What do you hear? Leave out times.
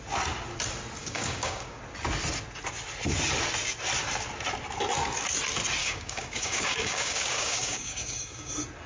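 Hands unpacking a gift box: shredded paper packing rustling, with light knocks and clicks as small items are picked out and set down on a desk.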